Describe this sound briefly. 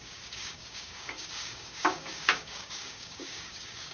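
Cloth rubbing stain into a turned mahogany table leg.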